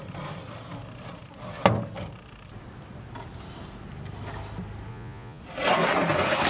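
Metal idli trays being handled in a stainless-steel box steamer over a wood fire, with a sharp clank about one and a half seconds in and a scraping rush of about a second near the end.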